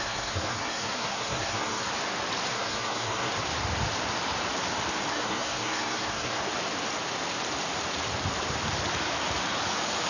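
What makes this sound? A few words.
rain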